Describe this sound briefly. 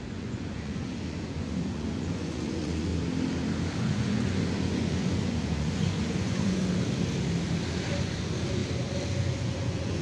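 Road traffic: a steady hum of passing vehicles.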